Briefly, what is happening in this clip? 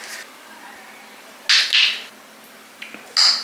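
Sunscreen tube being squeezed and its cap handled.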